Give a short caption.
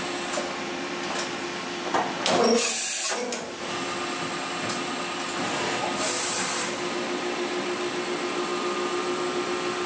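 Mori Seiki NVX5100 CNC vertical machining center running under power: a steady motor whine with several held tones.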